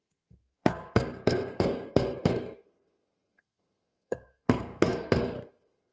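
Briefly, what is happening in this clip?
A chisel being struck to chop a mortise in wood.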